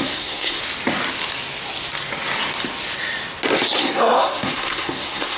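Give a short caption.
A spoon stirring a thick mash of grain and hot water in a cooler mash tun.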